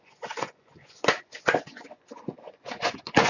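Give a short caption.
A cardboard hobby box being opened and foil trading-card packs handled, with irregular crinkling, rustling and tearing of wrapper and cardboard.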